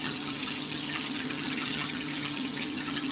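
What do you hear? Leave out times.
Breadcrumb-coated chicken skewers deep-frying in a wok of hot oil: a steady crackling sizzle of bubbling oil, with a steady low hum underneath.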